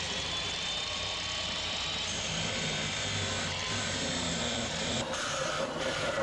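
Abrasive cut-off (chop) saw running and grinding through a metal exhaust pipe, a steady loud grinding with a high whine. The sound gets rougher and brighter about five and a half seconds in.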